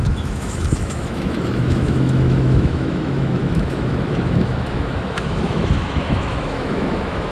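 Wind rumbling on the microphone of a camera riding on a moving bicycle, a steady low rumble, with a brief low hum about two seconds in.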